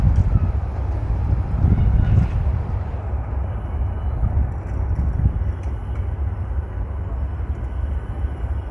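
Diesel-hauled passenger train running away, a low rumble that surges near the start and again about one and a half seconds in, with wind buffeting the microphone.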